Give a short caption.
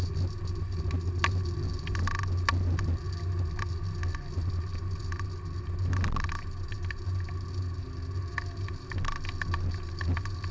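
Inside the cabin of a Perodua Bezza with a 1NR-VE engine and Kumho Ecsta V720 semi-slick tyres, driving on a wet highway: a loud steady low drone of road, tyre and engine noise. Scattered short knocks and rattles come through it.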